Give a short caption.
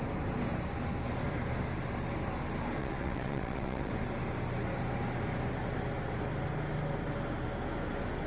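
Motor grader's diesel engine running steadily as the machine grades gravel, a constant low engine drone.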